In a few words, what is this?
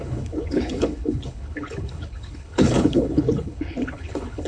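water lapping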